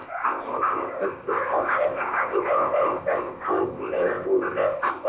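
Many shelter dogs barking and yipping at once, a dense chorus of overlapping barks with no break.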